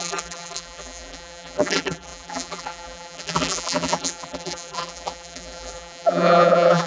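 Camera handling noise as it is set down and moved: scattered clicks and knocks, a sharper click about two seconds in, and a louder noisy burst lasting about a second near the end.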